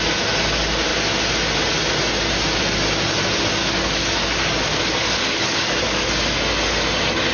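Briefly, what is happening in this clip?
Refractory gunning: compressed air blowing the dry refractory mix through the hose and out of the nozzle onto the wall, a steady loud hiss with a steady machine hum underneath.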